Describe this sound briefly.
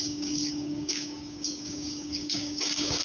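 Rustling and small clicks of a handheld phone being carried.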